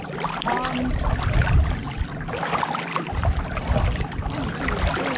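Water lapping and sloshing against a kayak hull on choppy open water, with a low, uneven rumble of wind on the microphone.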